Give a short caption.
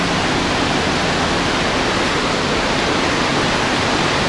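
Steady rush of fast-flowing river water below a waterfall, an even, unbroken noise.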